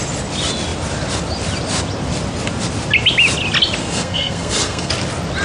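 Small birds chirping over quiet forest ambience: a quick cluster of several high, short chirps about three seconds in, with fainter single chirps earlier and later.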